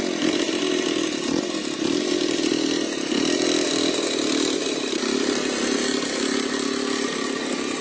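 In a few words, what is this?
diesel engine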